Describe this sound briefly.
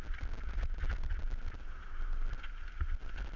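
Mountain bike descending a rough dirt trail: wind rumbling heavily on the camera microphone over constant rattling and knocking of the bike on the bumps, with a steady high buzz underneath.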